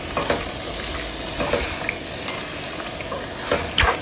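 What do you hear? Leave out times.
Coconut milk poured over onions in a hot Staub cast-iron braiser, bubbling and sizzling while a slotted spatula stirs and scrapes across the pan with scattered clicks.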